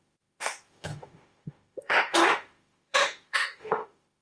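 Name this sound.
gasp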